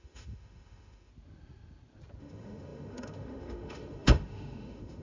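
Glass rear hatch of a 1979 Pontiac Trans Am slammed shut: a single sharp, loud bang about four seconds in, after a few light clicks and over a low steady hum.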